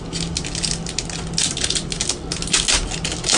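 Foil wrapper of a trading-card pack being torn open and crinkled by hand: a run of crackling rustles, the two loudest about two and a half seconds in and a little under a second later.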